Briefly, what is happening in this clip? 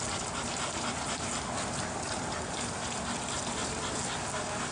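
Water hissing steadily from a garden hose's sprayer gadget on a toy pool slide, splashing into the pool.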